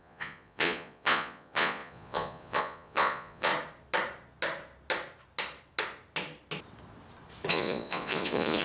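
Hammer tapping the rear axle out of a Honda CX500's rear wheel hub: about three sharp, ringing metal taps a second for some six seconds. Near the end there is a rattling clatter as the loosened wheel shifts.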